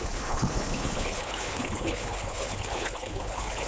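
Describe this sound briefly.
Icy lake water sloshing and trickling in a hole in the ice, with broken ice pieces knocking and crackling as people float in the water.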